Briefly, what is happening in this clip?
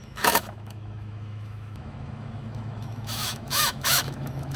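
Cordless drill boring pilot holes into a wooden gate post in several short bursts.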